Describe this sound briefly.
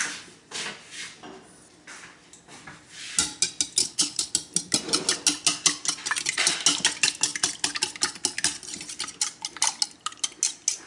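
Eggs being cracked on a white ceramic mixing bowl: scattered sharp taps and shell cracks.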